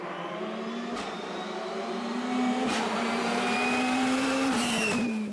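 Mitsubishi hatchback rally car engine revving hard as the car accelerates toward and past, its pitch climbing steadily, with a sharp crack about a second in and again about three seconds in. Near the end the pitch drops and the sound fades as it goes by.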